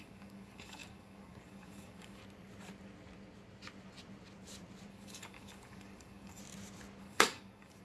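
Scratch-off lottery ticket being scratched in short, faint strokes over a low steady hum, with one sharp click about seven and a half seconds in.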